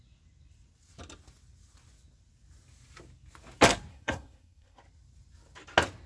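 Rough-sawn cedar slab knocking against the sawhorses and neighbouring boards as it is lifted and flipped over: a faint knock, then two pairs of sharp knocks about three and a half and five and a half seconds in.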